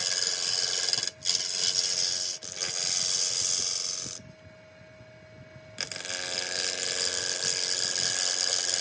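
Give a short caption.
Wood lathe spinning a large ash table-leg blank while a spindle gouge cuts the shoulder from square to round, a steady hum under rough cutting noise.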